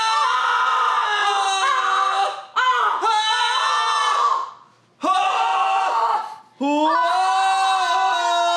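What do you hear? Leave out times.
A woman singing loud, shrill, wordless high notes in a mock-operatic style.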